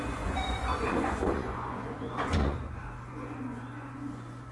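Keio 8000 series train's sliding doors closing for departure, shutting with one loud thud about two and a half seconds in, over a steady low hum.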